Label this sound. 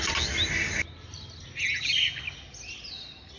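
knife cutting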